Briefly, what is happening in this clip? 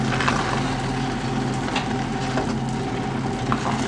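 Shredded chicken and tomato-chipotle sauce sizzling in a glazed clay cazuela on a gas burner while a wooden spoon stirs it, with scattered sharp knocks of the spoon against the clay pot over a steady low hum.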